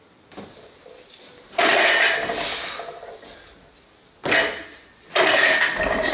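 Loaded barbell with bumper plates clanking during a snatch: three sharp metallic clanks, the first about one and a half seconds in and two more close together near the end, each ringing on and dying away over a second or so.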